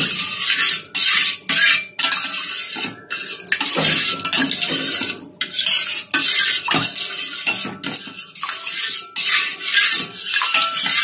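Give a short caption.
Steel spoon stirring in a stainless steel pot of milk curdling with vinegar, scraping and clinking against the pot's sides and bottom in an irregular run of strokes.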